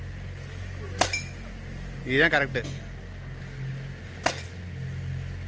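Air-powered gun with a top hopper fired twice, about three seconds apart, each shot a sharp crack; the first is followed by a brief clink.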